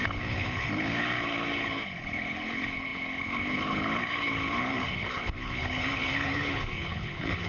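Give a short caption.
Yamaha dirt bike engine being ridden over sand, its pitch rising and falling again and again as the throttle is opened and rolled off through the gears, with wind rushing over the microphone.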